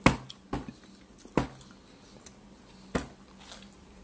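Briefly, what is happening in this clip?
A person chewing a hot dog with open-mouthed lip smacks.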